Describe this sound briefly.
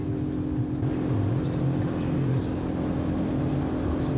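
Steady mechanical hum of milking-parlour machinery, holding several constant tones.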